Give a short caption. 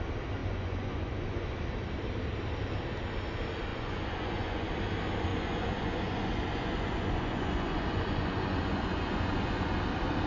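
Distant jet airliner landing.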